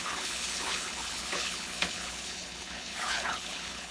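Ground beef sizzling in a skillet on a gas stove as it is stirred with a spatula, with repeated scraping strokes and a sharp tap about two seconds in.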